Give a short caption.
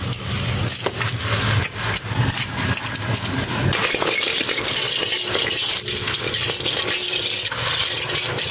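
Hands crushing and crumbling dry clumps of sandy dirt, the grit and small lumps falling back into a metal tub: a dense, continuous gritty crackle of many small crunches and scrapes.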